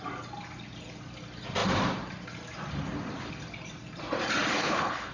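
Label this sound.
knock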